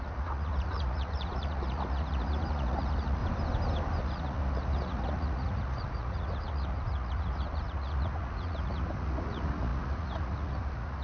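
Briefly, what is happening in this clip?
A barred mother hen clucking low to her brood while the chicks keep up quick, high, repeated peeps, the hen's calls that keep her chicks following her. A steady low rumble sits underneath.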